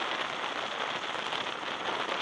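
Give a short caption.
Honda-powered go-kart engine running at speed, heard from an onboard camera with wind buffeting and crackle on the microphone.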